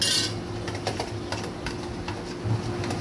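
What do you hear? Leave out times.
A metal spoon clinking and scraping against a steel bowl and a steel karahi as yogurt is scraped into the pan.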